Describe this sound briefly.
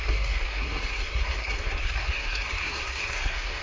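Electric drift trike with a Magic Pie 3 hub motor riding along an asphalt street: a steady multi-tone whine from the hub motor over the rolling noise of the wheels on the road. Heavy wind buffeting on the camera microphone runs underneath.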